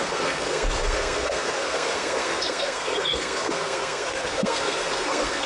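Shallow floodwater of an overflowing river flowing steadily over the track, with a few faint ticks, a short faint chirp about two and a half seconds in and a soft thump near the end.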